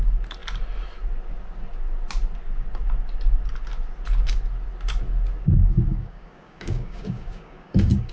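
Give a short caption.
Small screwdrivers and picks clicking and scraping on the metal and plastic parts of a Shimano Baitrunner 12000D spinning reel's rotor during disassembly: irregular light clicks, with a few dull knocks from handling the reel.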